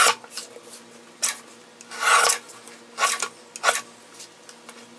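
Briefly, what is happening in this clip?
Paper trimmer cutting sheets of waterslide decal paper into strips, in a string of about ten short cutting strokes as the blade is run along the rail and the paper is shifted.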